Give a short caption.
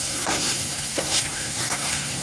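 Chopped garlic and onion sizzling in hot oil in a steel wok, with a metal spatula scraping and knocking against the wok as they are stirred.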